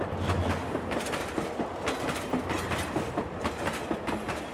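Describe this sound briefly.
Train running on rails, its wheels clacking rhythmically over the rail joints.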